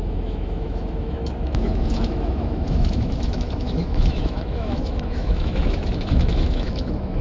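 Steady low rumble of engine and road noise heard from inside a moving vehicle, with indistinct voices over it.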